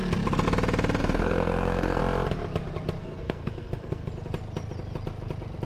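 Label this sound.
scooter engine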